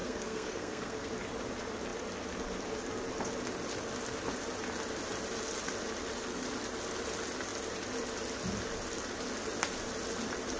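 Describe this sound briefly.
Chopped onion and green capsicum sizzling steadily as they fry in oil in a nonstick pan, with a few light clicks of a silicone spatula against the pan as they are stirred.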